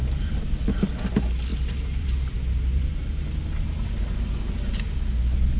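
Lexus GX470's 4.7-litre V8 running at low speed as the SUV crawls over a rocky dirt trail, heard from inside the cabin as a steady low rumble. A few faint knocks come through, about half a second in and again near the end.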